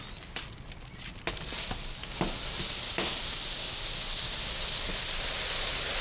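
Dry grain pouring from a tilted woven basket into a jute sack: a steady hissing rush that builds from about one and a half seconds in and stops abruptly near the end. It is preceded by a few sharp clicks.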